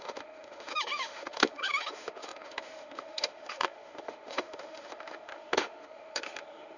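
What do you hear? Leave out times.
Plastic food storage containers and their plastic wrapping being handled: many short clicks, taps and crinkles as the containers are unwrapped and set down on a countertop.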